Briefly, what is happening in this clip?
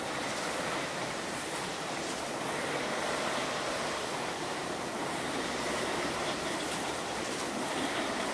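An MTR East Rail Line MLR electric multiple unit passes on the track.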